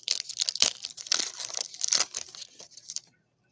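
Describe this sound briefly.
A 2021 baseball trading card pack's wrapper being torn open and crinkled by hand.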